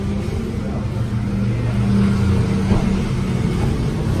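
A motor vehicle engine running steadily, a low continuous hum.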